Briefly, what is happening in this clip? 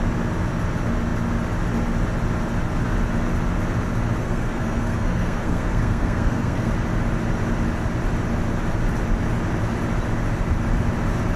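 Steady engine drone and road noise heard from inside a vehicle cruising at highway speed.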